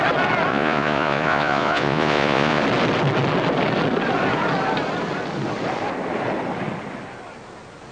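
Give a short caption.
Battle din on an old film soundtrack.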